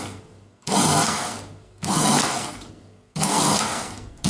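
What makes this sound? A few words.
calculator motor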